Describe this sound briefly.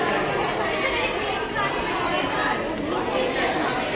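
Many people chattering at once: a roomful of students talking over one another.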